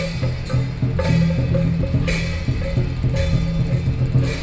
Traffic Noise, Traditional FestivalsSony, PCM D50 + Soundman OKM II
Taipei City, Taiwan, 24 August 2013